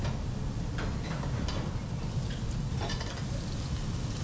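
Food sizzling as it fries in a pan, stirred with a utensil that clinks against the pan several times.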